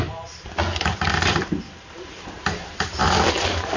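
Kittens eating wet food from a bowl on a wooden floor: irregular chewing and smacking, with sharp clicks and knocks and scratchy rubbing in between.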